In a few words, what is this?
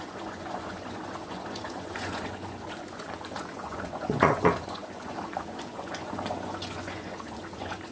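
simmering curry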